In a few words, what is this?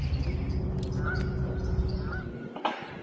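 trolling motor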